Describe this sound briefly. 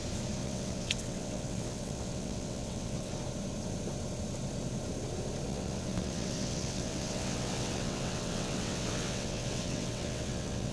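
Steady rumble and hiss of an automatic car wash heard from inside the car's cabin: the car's engine idling while water and soap spray on the body.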